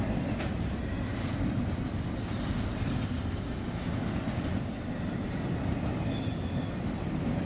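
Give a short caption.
Intermodal freight train cars rolling past at speed: a steady rumble of steel wheels on the rails, with a constant clickety-clack of wheels over rail joints.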